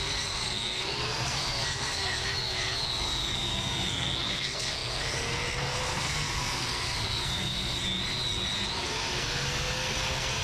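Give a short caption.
Electric angle grinder fitted with a power rasp wheel, running continuously while it grinds the horn of a cow's hoof claw. Its whine dips and recovers in pitch as the wheel is pressed in and eased off. It is roughening the hoof surface so the glue for a wood block will stick.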